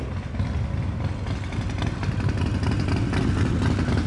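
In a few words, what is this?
car engine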